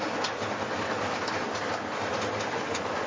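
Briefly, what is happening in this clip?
Miniature steam locomotive running along the track with a steady running noise.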